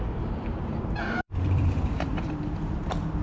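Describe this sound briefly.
Steady wind rumble and tyre noise from a mountain bike rolling on wet pavement.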